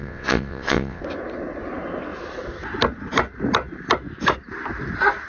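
Hammer striking a steel putty knife driven under a solar panel's mounting foot on the trailer roof, prying off a foot that is only glued down with no fastener. The sharp metal blows come in two runs of about five, two to three a second, with a pause of about two seconds between.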